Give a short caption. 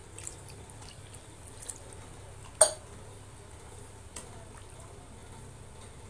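Metal ladle stirring watery curry in a metal kadhai, the liquid sloshing.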